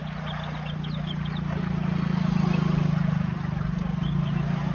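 A motor engine running with a low, steady drone and a fast, even pulse, getting louder toward the middle and easing a little near the end, over the rush of flowing canal water.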